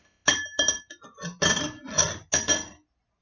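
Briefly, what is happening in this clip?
A metal utensil clinking against a glass bowl and dishes while melon pieces are handled: a quick run of bright, ringing clinks, a short pause.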